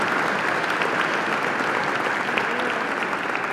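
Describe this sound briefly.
Audience applauding, a steady round of clapping from many hands.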